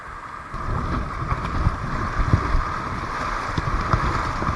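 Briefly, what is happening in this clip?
Kayak running river rapids: water rushing and splashing around the hull, with paddle strokes and a few sharp knocks picked up by a camera mounted on the kayak's deck.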